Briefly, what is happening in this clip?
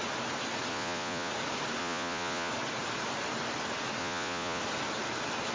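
Heavy rain falling steadily on a corrugated metal roof and broad banana leaves, a dense, even hiss that does not let up.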